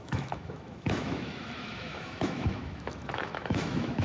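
Aerial firework shells bursting overhead: about eight sharp bangs at uneven intervals, the loudest a little over half a second in.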